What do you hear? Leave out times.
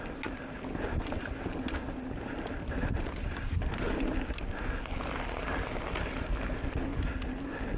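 Mountain bike running fast down a dirt singletrack: tyres on the dirt with frequent knocks, clicks and rattles from the bike over roots and bumps.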